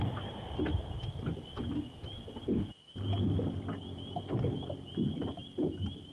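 Small waves lapping and knocking against a fishing boat's hull, over a steady background chorus of short, high, rising chirps repeating a few times a second. The sound cuts out briefly about two and a half seconds in.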